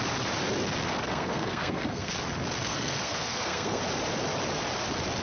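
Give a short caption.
Cyclone-strength wind and driving rain blasting the microphone: a loud, unbroken rushing noise that never lets up.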